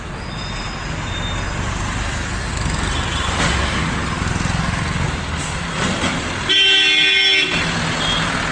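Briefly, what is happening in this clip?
Street traffic with motorcycles, auto-rickshaws and a water tanker lorry going by, engines running.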